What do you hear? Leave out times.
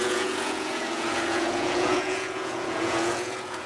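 A pack of Super Late Model stock cars racing on a short oval, their V8 engines running hard together in a steady drone whose pitch bends slightly as cars pass.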